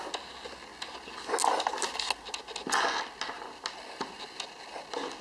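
Handling noise: soft rustling and scattered small clicks, with one sharper click about 1.5 s in and another rustle about 3 s in.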